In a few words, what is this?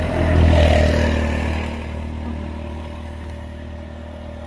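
vehicle engine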